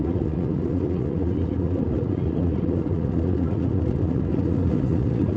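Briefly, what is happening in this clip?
Jet airliner cabin noise heard from a seat over the wing: a steady, loud rush of engines and airflow during the descent.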